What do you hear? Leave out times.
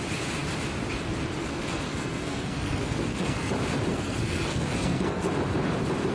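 Storm wind blowing hard, a loud, continuous rush, heaviest and deepest low down, that swells and eases in slow gusts and buffets the microphone.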